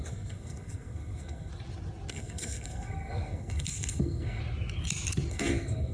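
Small yarn snips cutting black yarn, giving a few sharp clicks of the blades: one about three and a half seconds in and two more a second or two later.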